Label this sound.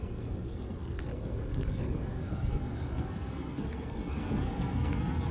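outdoor ambience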